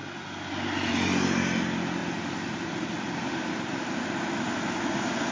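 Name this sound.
truck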